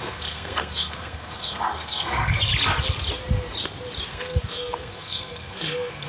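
Small birds chirping, with short falling notes repeating over and over, and a few low dull thumps as wooden-framed wire-mesh panels are carried and set down on grass.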